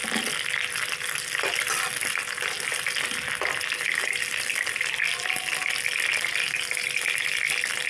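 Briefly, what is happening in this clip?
Cauliflower florets sizzling in hot oil in a kadhai, a steady crackle, while a steel spatula scrapes them out of the pan.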